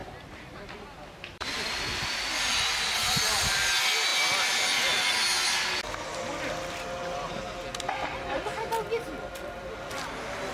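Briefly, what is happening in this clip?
Indistinct voices of men talking outdoors.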